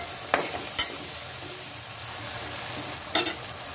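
Sliced onions and tomatoes sizzling in oil in a pan, stirred with a spatula that scrapes and knocks against the pan a few times.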